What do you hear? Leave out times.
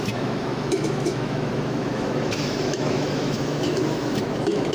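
Pad printing machine at work on stainless-steel electric kettle bodies.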